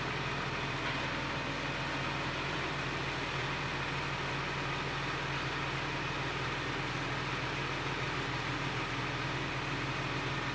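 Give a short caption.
Truck-mounted crane's diesel engine running steadily with an even hum.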